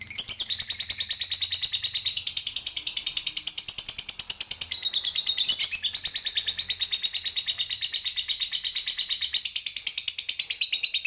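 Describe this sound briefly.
A lovebird calls.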